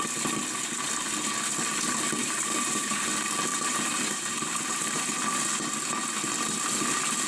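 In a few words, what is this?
frying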